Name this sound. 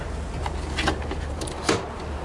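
kettle switch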